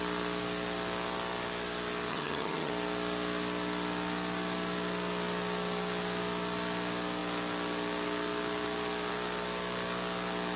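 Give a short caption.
Steady electrical mains hum with a constant hiss, made of several fixed tones that do not change.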